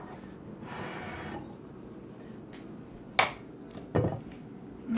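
Dishes being handled and set down on a wooden cutting board: a soft rustle about half a second in, then a few separate sharp knocks and clinks, among them a stainless steel mixing bowl of beaten egg being put down.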